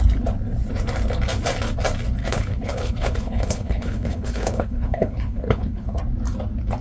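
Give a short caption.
A Jindo dog eating dry kibble from a stainless steel bowl: steady crunching and chewing, with many small clicks.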